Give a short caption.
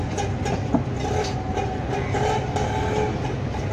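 Long knife cutting fish on a wet wooden chopping block.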